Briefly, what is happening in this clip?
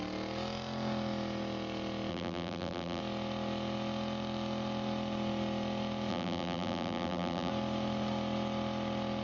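Audi S6's 4.2-litre V8 screaming at high revs through a burnout, its tyres spinning in the smoke.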